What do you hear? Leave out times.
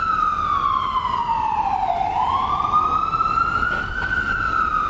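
Ambulance siren in wail mode.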